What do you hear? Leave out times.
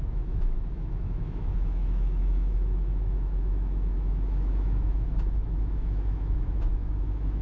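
Volkswagen T5 panel van's 2.0 TDI four-cylinder diesel (84 PS) running under way, heard from inside the cab as a steady low engine and road rumble.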